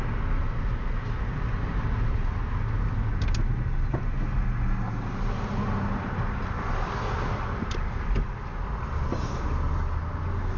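Engine and road noise of a manual-transmission car under way, heard from inside the cabin as a steady low rumble, with a few light clicks.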